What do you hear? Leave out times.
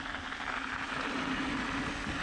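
Mountain bike riding down a dirt singletrack: tyre noise and rattle over the trail, with wind rumbling on a handlebar-mounted camera.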